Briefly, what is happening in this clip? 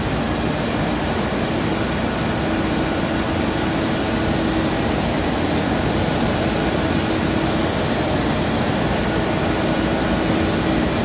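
Caterpillar 320D L excavator's C6.4 diesel engine running steadily under working load as the boom and bucket move.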